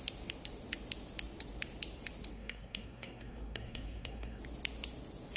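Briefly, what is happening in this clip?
Steady high-pitched drone of night insects such as crickets.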